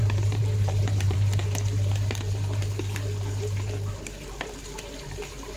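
Metal spoon stirring a runny coconut-milk, honey and vinegar bait mixture in a plastic tub: wet sloshing with occasional light clicks of the spoon against the tub. A steady low hum runs underneath and stops about four seconds in.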